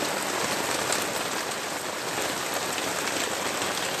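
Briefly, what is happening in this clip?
Steady rain falling on a pine forest.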